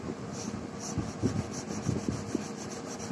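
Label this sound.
colour pencil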